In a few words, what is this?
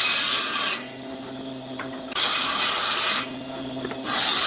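power saw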